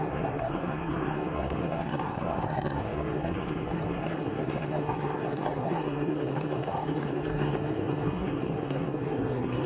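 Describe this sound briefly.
The small pusher propeller and motor of a flex-wing hang-glider trike run steadily at climb power through the takeoff roll and climb-out, with air rushing past.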